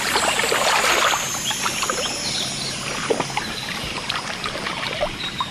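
Water lapping and splashing, a steady wash broken by small irregular splashes.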